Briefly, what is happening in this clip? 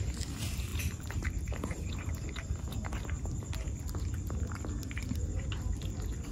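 A mother cat and her kitten eating rice from a metal bowl: faint, irregular chewing and small clicks of eating.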